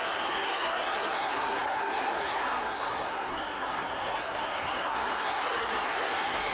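Boxing arena crowd: a steady din of many voices shouting and cheering.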